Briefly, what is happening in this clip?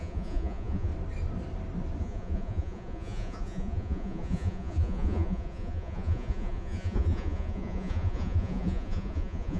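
MTR Island Line M-Train running, heard from inside the carriage: a steady low rumble of wheels on rail under a constant hum.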